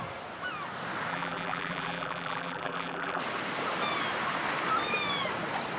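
Steady wash of ocean water with short, high dolphin whistles that glide in pitch, a few at first and more from about three and a half seconds in.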